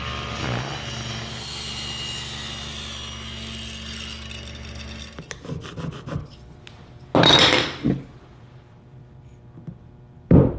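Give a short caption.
A table saw runs while ripping a white oak board to width.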